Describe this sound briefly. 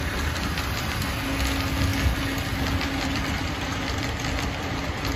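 HO-scale model freight train rolling past, its wheels clicking and rattling over the track in many small ticks, with a steady hum that comes and goes.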